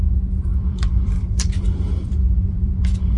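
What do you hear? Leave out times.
Scattered small crackles and pops of flux and solder spitting as a hot soldering iron melts the solder joints of a battery protection board, over a steady low hum.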